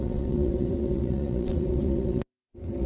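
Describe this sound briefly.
Airbus A321neo's turbofan engines at idle, heard inside the cabin as a steady drone with a constant hum while the airliner starts to taxi.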